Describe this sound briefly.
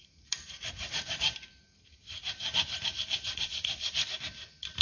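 Hacksaw blade cutting lengthwise through a short piece of PVC pipe to split it in half, in quick back-and-forth rasping strokes.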